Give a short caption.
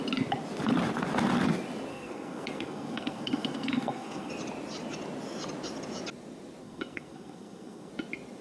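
Western capercaillie lek: dry clicks and scratchy, scraping notes of displaying males.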